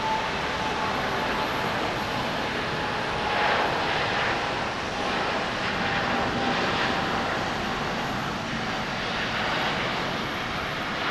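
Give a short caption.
Airbus A350-900's two Rolls-Royce Trent XWB turbofans at takeoff thrust: jet roar through the takeoff roll and liftoff, with a fan whine that drops in pitch as the aircraft goes past.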